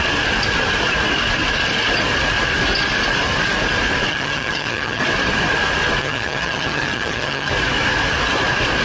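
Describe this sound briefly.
Racing kart's engine idling.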